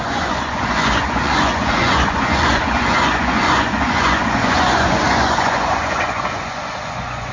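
Double-deck TGV high-speed train passing at speed: a loud rushing of air and wheel-on-rail noise with a faint pulse about twice a second as the cars go by, dying away over the last couple of seconds as the tail passes.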